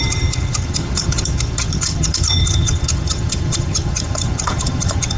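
Two IKEA wind-up egg timers running together, their clockwork mechanisms ticking in a rapid, even stream. Two brief ringing tones sound, one at the start and one about two seconds in, with a few louder clicks around one and a half seconds in and near the end.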